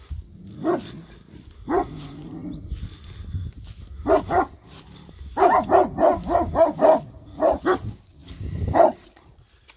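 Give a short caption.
Livestock guardian dogs barking in repeated bouts of several quick barks, with short pauses between bouts: alarm barking at a wolf in the field beyond their fence.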